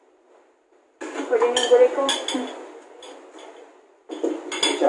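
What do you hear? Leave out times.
Cutlery clinking and scraping on plates while eating, in two bouts of clatter with a short pause between.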